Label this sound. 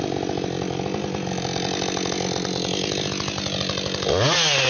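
felling wedge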